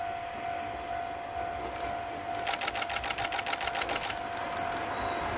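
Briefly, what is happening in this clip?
KiHa 52 and KiHa 28 diesel railcars approaching.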